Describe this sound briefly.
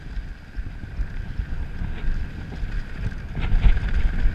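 Mountain bike descending a dirt forest trail at speed: tyres rolling over dirt and roots, the bike rattling and clattering, and wind rushing over the microphone, with heavy thumps over bumps.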